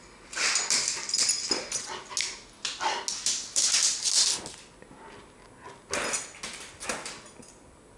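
Red Doberman pinscher making excited whining, yipping 'talking' noises in a string of short, irregular outbursts, with a brief lull about five seconds in.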